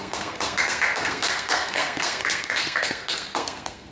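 A small audience clapping, dying down near the end.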